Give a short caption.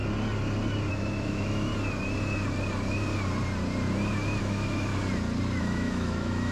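ATV engine running steadily under way, with a high whine that climbs and drops a few times as speed and throttle change.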